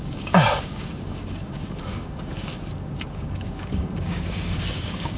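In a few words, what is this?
throat clearing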